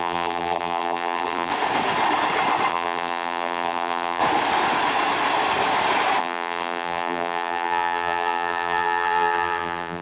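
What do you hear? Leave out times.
Regional passenger train of green-and-white coaches running past on the rails.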